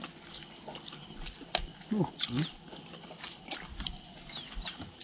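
People eating by hand at a shared meal: scattered small clicks and mouth sounds of chewing over a steady faint hiss. A little over one and a half seconds in comes a short grunt, two quick falling sounds.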